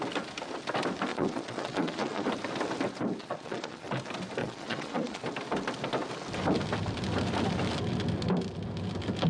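Hailstones, some up to quarter size, drumming on a vehicle's roof and windshield in a dense, irregular clatter of hits. About six and a half seconds in, the hits thin out and a steady low rumble comes in under them.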